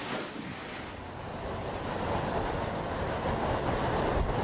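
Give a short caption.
Hurricane Charley's wind roaring and buffeting the microphone, with driving rain.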